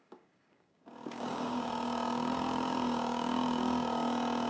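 Countertop vacuum sealer running a second cycle on a bag, done to make sure the seal holds: its pump motor starts about a second in and runs with a steady hum.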